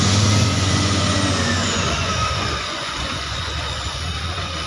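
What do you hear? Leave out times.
Diesel engine of a wheel loader with a log grapple, revving up and down as it works, with a high whine that rises and falls with the engine speed.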